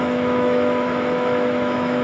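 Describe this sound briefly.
Water-cooled screw chiller running steadily: the screw compressor gives a constant hum with a clear tone and its overtones over an even machine hiss.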